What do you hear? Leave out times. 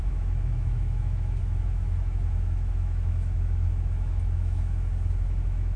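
Steady low rumble of a double-decker bus in motion, heard from inside on the upper deck: engine and road noise, with the engine note shifting slightly a couple of times.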